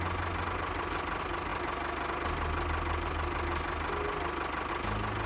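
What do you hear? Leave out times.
Tractor engine running steadily with a fast low chugging beat, its pitch stepping slightly up and down a few times.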